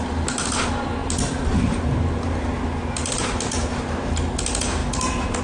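Typing on a computer keyboard: irregular clusters of key clicks with short pauses between them, over a low steady hum.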